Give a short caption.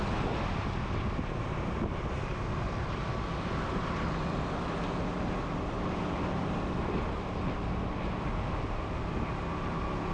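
Motorcycle engine running at cruising speed under wind and road noise, heard from a camera on the moving bike, with passing traffic around it. The engine note holds steady.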